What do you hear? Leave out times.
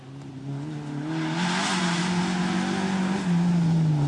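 Peugeot 206 rally car's engine, its pitch rising and falling repeatedly with gear changes and throttle lifts on a gravel stage, growing louder as the car approaches.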